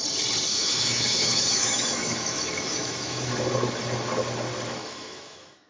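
Wood lathe with a turning tool cutting into a spinning wooden leg: a steady rushing hiss of the cut over the lathe's low hum, dying away near the end.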